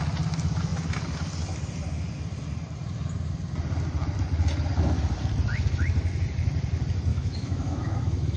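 Road vehicles running with a steady low engine rumble: a car close by and a motorcycle riding past about three and a half to four and a half seconds in.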